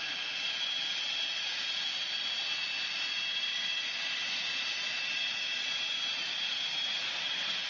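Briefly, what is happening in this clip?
Boeing 727-200's Pratt & Whitney JT8D turbofan engines running at idle: a loud, steady jet whine with a few high tones that shift slightly now and then.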